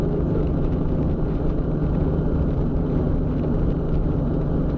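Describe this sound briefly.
Weight-shift microlight trike's engine and propeller droning steadily in flight.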